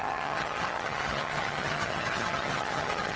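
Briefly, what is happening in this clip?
Shouting voices of a small football crowd and players at an outdoor ground.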